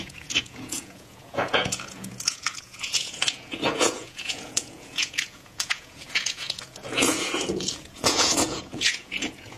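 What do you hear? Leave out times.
Close-miked eating of raw red prawns: many small clicks and crackles as the shells are peeled by hand, with wet sucking and slurping as the heads are sucked out.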